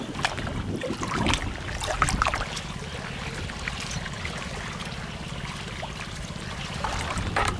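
Small waves lapping and splashing irregularly against the lakeshore in a building swell, with a steady low rumble under them. The splashes bunch up near the end.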